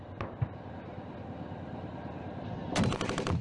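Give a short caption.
Automatic gunfire.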